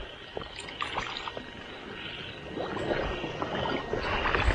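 Slow footsteps wading through shallow, weed-covered water and mud: soft sloshing and small splashes, growing a little louder in the second half.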